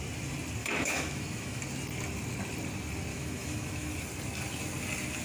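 A spoon clatters briefly against a stainless steel pot about half a second in, over a steady low sizzle of onion-tomato masala frying in the pot as it is stirred.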